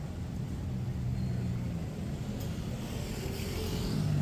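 Street traffic: a motor vehicle's engine running close by, getting louder toward the end as it draws near.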